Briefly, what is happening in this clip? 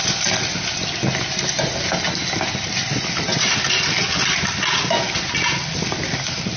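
Hot cooking oil sizzling in a stainless steel pot as prawn crackers puff up in it. Chopsticks click and scrape against the pot now and then.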